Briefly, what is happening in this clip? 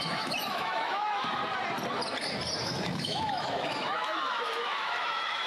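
Live basketball game sound in a gym: a basketball being dribbled on the hardwood floor amid the voices of players and spectators, echoing in the hall.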